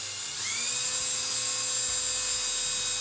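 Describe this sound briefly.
Cordless drill boring into a clear plexiglass U-tube.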